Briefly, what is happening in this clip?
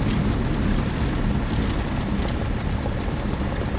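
Cessna 172's engine and propeller running at low power, heard from inside the cabin during the landing rollout, over a rumble of the wheels on the grass and gravel strip.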